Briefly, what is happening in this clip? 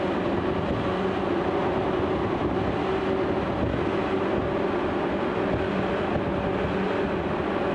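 Tokyu 8500 series train running at steady speed, heard from inside the passenger car: a continuous rumble of wheels on rail with several steady motor hums, in the underground section near Shibuya.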